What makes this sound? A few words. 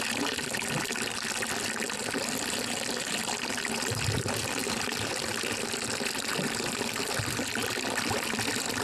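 water outflow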